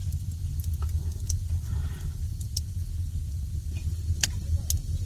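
A steady low rumble with a few faint, sharp ticks scattered through it.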